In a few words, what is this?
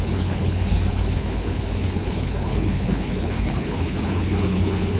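boat engine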